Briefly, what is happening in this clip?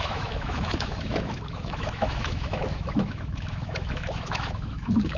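Wind buffeting the microphone over a steady low rumble of water around a small fishing boat, with a few scattered light knocks.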